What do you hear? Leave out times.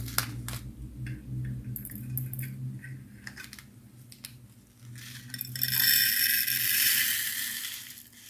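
Small plastic bags of diamond-painting drills being handled.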